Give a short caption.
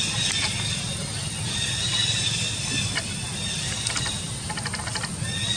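Macaque giving several high, drawn-out squealing calls.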